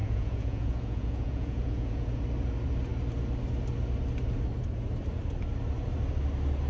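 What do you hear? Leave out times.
Steady low drone of a truck's engine and road noise heard from inside the cab while cruising on the highway.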